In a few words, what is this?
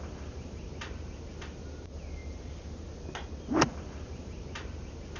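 golf club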